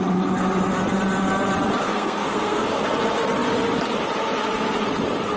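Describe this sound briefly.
E-bike's 2000 W 52 V rear hub motor whining steadily under way, with tyre and wind rush.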